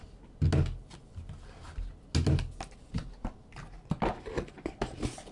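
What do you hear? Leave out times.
A trading card hit box and its packs being handled and opened by hand.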